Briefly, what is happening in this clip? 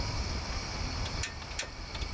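Kovea two-burner butane camping stove being lit.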